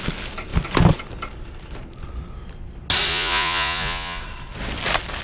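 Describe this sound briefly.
Junk being rummaged and handled in a dumpster.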